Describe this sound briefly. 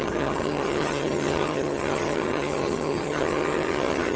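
A 700 W bench polisher motor running steadily, with a shell casing held by hand against its buffing wheel.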